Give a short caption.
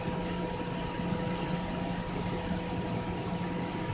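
Steady hum and hiss of workshop machinery running, with a thin constant whine over it.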